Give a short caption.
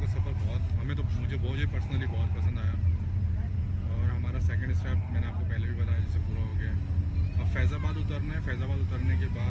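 A man talking over the steady low rumble of an intercity coach bus, heard from inside the passenger cabin.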